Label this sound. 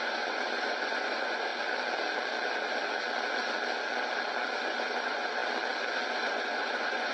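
static noise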